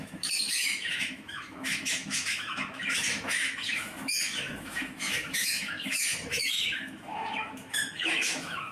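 A brood of nestling birds giving begging calls: many short, high-pitched cries in quick succession.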